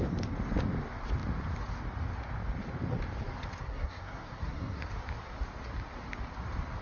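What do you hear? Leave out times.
Wind buffeting a phone microphone, a continuous uneven rumble, with the repeated thud of running footsteps on pavement.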